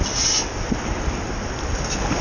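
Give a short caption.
Wind buffeting the microphone over water swirling around legs wading in shallow bay water.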